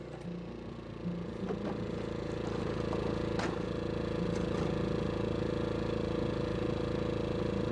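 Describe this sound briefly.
Portable generator running steadily throughout.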